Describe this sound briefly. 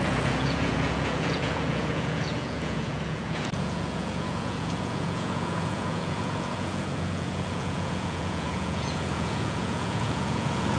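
A motor vehicle engine running steadily with a low hum.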